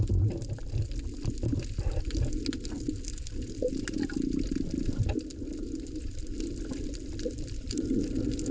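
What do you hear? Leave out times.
Muffled underwater water noise: a steady low wash of moving water with irregular bubbling and small knocks.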